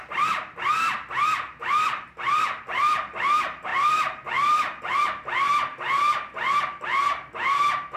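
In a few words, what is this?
food processor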